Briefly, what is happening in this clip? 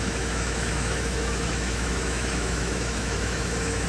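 Steady hissing background noise with a faint constant hum and no distinct events.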